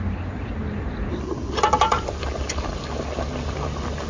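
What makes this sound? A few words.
pot lid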